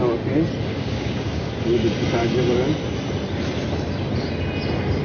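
Domestic pigeon cooing in two low, warbling phrases of about a second each, one near the start and one about halfway through, over a steady hum of city traffic.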